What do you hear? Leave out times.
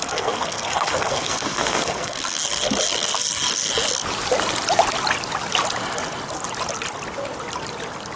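Steady rush and trickle of river water.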